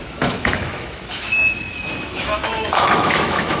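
A bowling ball lands on the lane with two quick thuds, rolls, and clatters into the pins about three seconds later.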